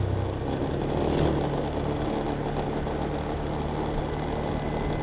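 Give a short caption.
Motorbike engine running at a steady cruising speed along a paved road, with road and wind noise.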